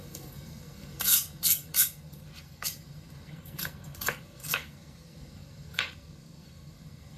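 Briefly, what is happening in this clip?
Kitchen knife striking a cutting board as a red onion is diced.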